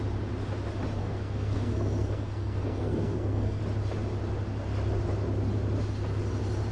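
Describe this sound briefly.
Railroad caboose rolling along the track, heard from on board: a steady low rumble and rattle of the wheels and car body, with a few faint, brief wheel squeals here and there.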